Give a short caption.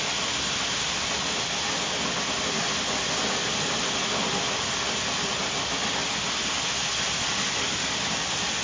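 Grout spray nozzle on a hose, hissing steadily as grout is sprayed onto a rock face.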